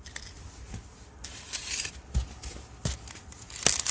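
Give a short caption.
Garden fork digging into snow-covered soil and levered over a plastic soil-pipe pivot: crunching of snow and earth.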